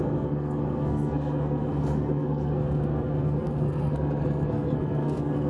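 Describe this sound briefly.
Steady in-flight cabin noise of an Airbus A320-family airliner: the drone of jet engines and rushing air, with a constant low hum and a few fixed higher tones.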